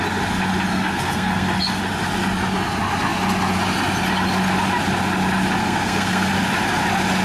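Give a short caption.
HBXG crawler bulldozer's diesel engine running steadily under load as the blade pushes a pile of dirt, growing gradually louder as it draws closer.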